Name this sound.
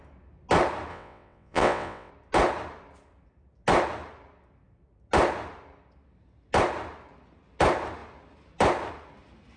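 pistol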